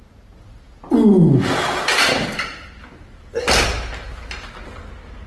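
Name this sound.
dumbbells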